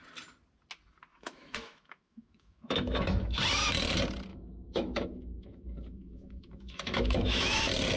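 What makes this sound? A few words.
impact wrench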